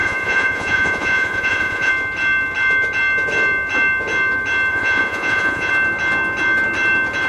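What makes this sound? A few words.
crossing bell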